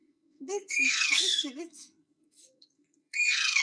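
Baby Alexandrine parakeet squawking twice. A long call comes about half a second in and a shorter one near the end, each falling in pitch.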